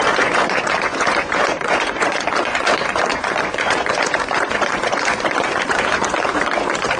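Applause from a small crowd: many separate hand claps running steadily, fairly faint.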